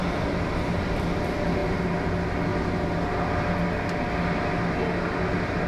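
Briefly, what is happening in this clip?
Steady rumble with a constant low hum from a cruise ship's machinery and ventilation on the open top deck. It holds even with no change throughout.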